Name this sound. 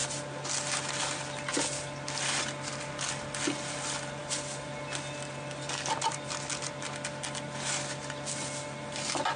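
shredded paper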